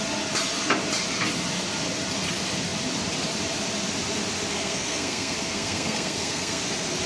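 Automatic facial tissue packing machine line running: a steady mechanical hum, with a few light clicks about half a second in.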